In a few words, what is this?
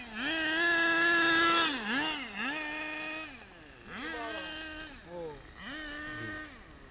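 RC car engine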